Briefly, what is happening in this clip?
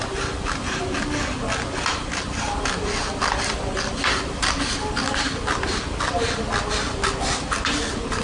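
Scissors cutting a strip off a sheet of printer paper.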